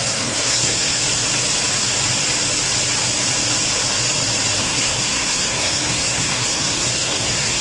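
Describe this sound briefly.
Whole flying fish in a vinegar-and-garlic marinade frying in a pan of oil: a steady sizzling hiss that slowly fades a little.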